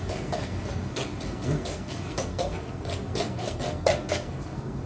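Irregular light ticks and taps close to the microphone, a few a second, over a steady low rumble.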